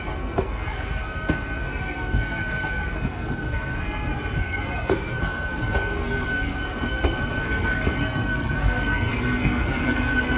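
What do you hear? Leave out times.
MEMU electric multiple-unit train rolling past at low speed, with a continuous rumble of wheels on rails and irregular clicks as the wheels cross rail joints. A steady high whine runs over the rumble.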